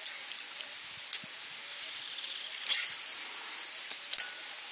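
Steady high-pitched insect chorus over a marsh, broken by two sharp clicks about three seconds apart and a brief hiss in between.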